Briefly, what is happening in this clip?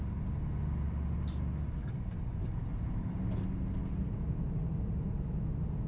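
Cummins ISX diesel engine of a 2008 Kenworth W900L semi truck running under way, heard inside the cab as a steady low drone with road noise.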